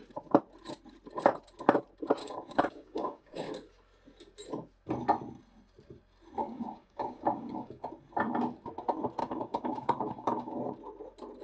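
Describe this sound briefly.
An irregular run of sharp metal knocks, clinks and rubbing, as from steel vise parts being handled and worked by hand.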